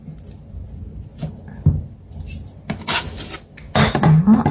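Kitchen knife scraping and tapping on a wooden cutting board, with a few light knocks. Near the end comes a sharper knock and scrape as the blade is brought to a glass measuring jug.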